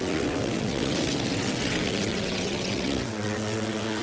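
Several motocross racing engines running together on a dirt track, their pitch stepping up and down as the riders rev and shift gears.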